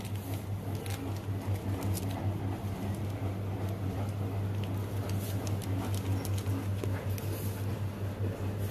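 Market stall background: a steady low hum under scattered light clicks and rustles.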